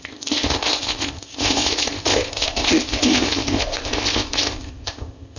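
Crinkling and rustling of blind-box packaging being handled, in dense irregular crackles that die away shortly before the end.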